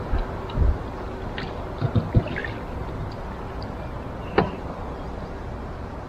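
Canoe paddling: double-bladed paddle strokes dipping and dripping water over a steady wash of noise. A few low thuds come about half a second and two seconds in, and a sharper knock comes past the middle.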